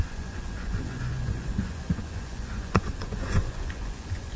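Low steady hum and rumble of room tone with a faint high steady tone, broken by a few faint clicks, the clearest about three seconds in and another near the end.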